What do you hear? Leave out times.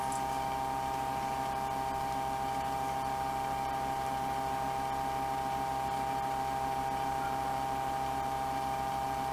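Steady electrical hum with a higher whine, unchanging throughout.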